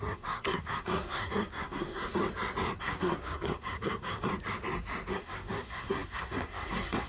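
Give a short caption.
Alaskan malamute panting softly through an open mouth in a quick, even rhythm of breaths. The dog is panting to cool off in the heat.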